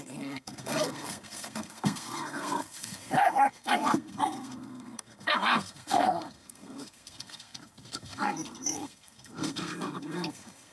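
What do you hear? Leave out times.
Young Border Collie puppies growling as they play together, broken by a few short, sharp yips.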